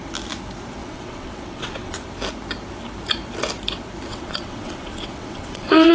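Close-miked biting and chewing of a ham and cucumber sandwich on soft milk bread: faint scattered mouth clicks and crunches of cucumber. About five and a half seconds in comes a short, louder hummed vocal sound.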